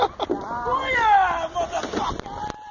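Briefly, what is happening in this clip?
Ski-Doo 600 X snowmobile engine running hard as the sled skims across open water, its drone growing louder and climbing slightly in pitch as it comes closer.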